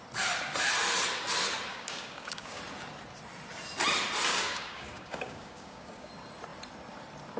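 Hands working wires and plastic plug connectors inside a scooter's plastic battery compartment: rustling and scraping in two spells of about a second each, with a few light clicks between.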